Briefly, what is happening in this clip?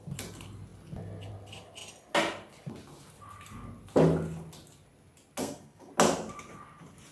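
Hand tools clinking and knocking against a Bajaj three-wheeler engine casing as it is taken apart with a ring spanner.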